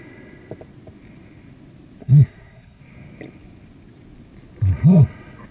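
Short, low, muffled gurgling sounds heard underwater from the diver, each bending up and down in pitch: one about two seconds in and a quick pair about four and a half seconds in, over a faint steady hiss.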